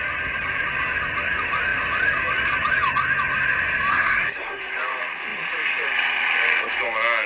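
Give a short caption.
Muffled voices over a steady rumble.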